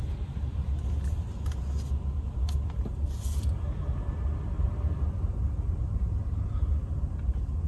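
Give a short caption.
Steady low rumble of a car moving slowly, heard from inside the cabin: engine and tyre noise.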